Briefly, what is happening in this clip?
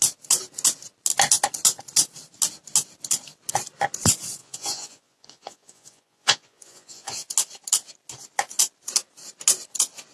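Wooden rolling pin rolling out dough on a round wooden board, with irregular light clicks and knocks of wood on wood.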